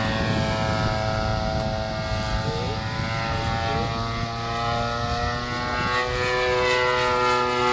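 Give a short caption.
Radio-controlled model airplane flying past, the drone of its motor and propeller steady in level.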